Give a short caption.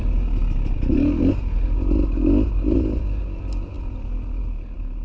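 Beta 300 RR two-stroke dirt bike engine revving up and down in short bursts under a constant low rumble, with clatter and a few sharp knocks from the bike.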